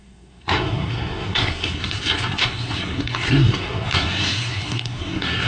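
Rustling and handling noise with a number of sharp clicks, close to the microphone; it starts suddenly just under a second in.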